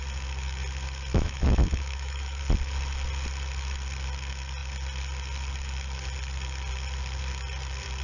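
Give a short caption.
Small go-kart engine running at a steady speed while the kart drives through snow.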